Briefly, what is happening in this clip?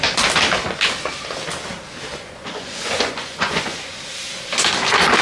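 Crinkling and rustling of a large woven plastic IKEA shopping bag as boxed items are pulled out of it, with light knocks of cardboard boxes set down on a table.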